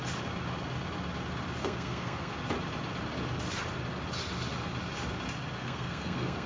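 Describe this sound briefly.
Wet cement mortar slapping onto a brick wall as it is thrown on by hand, in sharp splats at irregular intervals, over a loud, steady engine-like drone of a machine running.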